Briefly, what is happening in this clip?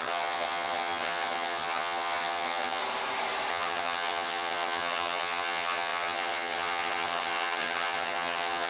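Handheld hair dryer running steadily as hair is blow-dried, a constant rush of air with a faint hum underneath.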